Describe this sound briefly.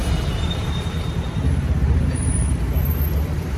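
Road traffic running in a queue of cars on a busy city street.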